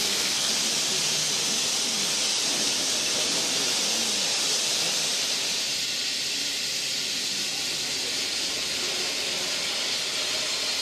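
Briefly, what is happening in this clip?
Steam hissing steadily from standing steam locomotives, a constant hiss with no chuffing.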